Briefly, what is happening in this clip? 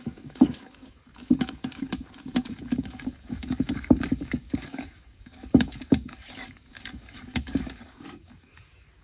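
Metal ladle and colander knocking and scraping against metal pots as cooked wild plums are scooped and strained.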